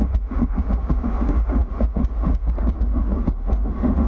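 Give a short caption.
Water rushing and splashing around the nose of a foam surfboard as it is paddled and ridden through a breaking wave, with many small splashes and a steady low rumble underneath.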